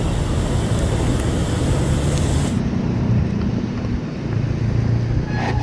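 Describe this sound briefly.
Wind rumbling on the microphone of a bicycle riding through a flooded street, with water washing under the tyres.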